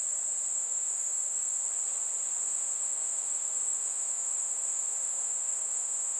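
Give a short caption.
Crickets trilling in one steady, unbroken high-pitched drone.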